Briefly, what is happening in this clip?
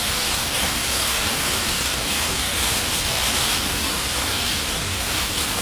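Heavy downpour drumming on a vehicle's roof and windows, heard from inside as a loud, steady rush of noise.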